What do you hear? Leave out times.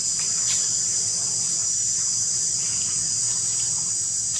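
Steady high-pitched chorus of insects buzzing without a break.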